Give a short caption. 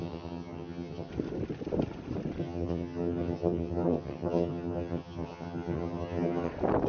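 Wind buffeting the microphone over the low rumble of a recumbent cycle rolling along a concrete path.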